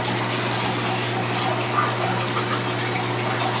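Steady background noise in a small room: an even hiss with a low, constant hum underneath, and no distinct events.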